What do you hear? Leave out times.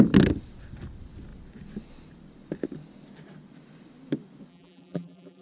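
Gear being handled in a plastic kayak's console and hatch.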